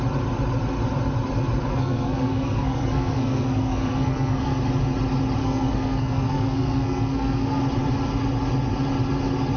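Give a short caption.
Steady airflow noise inside a glider's cockpit in flight.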